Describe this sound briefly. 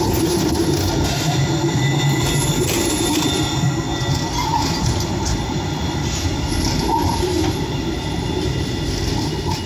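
An Alstom Citadis low-floor tram approaches and passes close by on grass track, with a low motor hum, wheel-on-rail rumble and thin high squealing tones from the wheels.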